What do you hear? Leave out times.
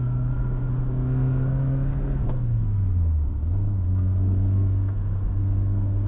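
Nissan 240SX's engine through an aftermarket exhaust, heard from inside the cabin while driving.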